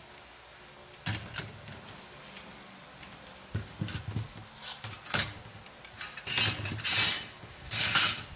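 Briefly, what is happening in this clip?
Thin stainless-steel plates of a flat-pack camping grill clinking, tapping and scraping against each other as they are handled.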